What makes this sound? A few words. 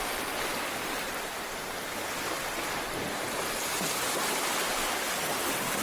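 ocean waves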